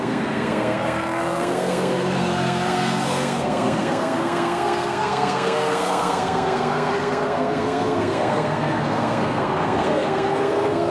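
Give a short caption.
Several vintage modified race cars racing together on a short oval track. Their engines run hard, with pitches rising and falling continuously as the cars lap, brake into the corners and accelerate out.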